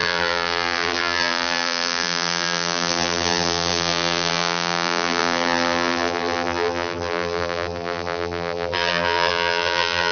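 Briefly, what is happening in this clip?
Jet airliner passing low overhead on approach to land: a steady engine roar with a high whine that falls in pitch and a swooshing, phasing sweep as it goes over.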